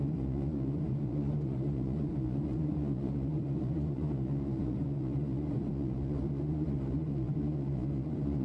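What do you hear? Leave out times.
Boeing 737-700 cabin noise in flight, heard inside the cabin: a steady low drone of the CFM56-7B engines and the airflow over the fuselage, with a constant low hum.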